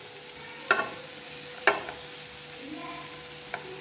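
Metal spatula stirring bitter gourd slices and onions in a non-stick frying pan, with two sharp scrapes against the pan about a second apart and two lighter taps near the end, over a faint sizzle as the bitter gourd is sautéed until browned. A faint steady hum runs underneath.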